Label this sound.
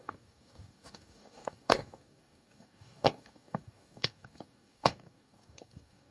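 knocking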